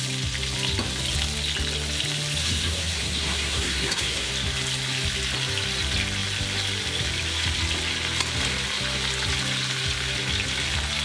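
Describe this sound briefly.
Leafy greens and herbs stir-frying in hot oil in a stainless-steel wok over high heat: a steady sizzle, with a metal spatula tossing and scraping them.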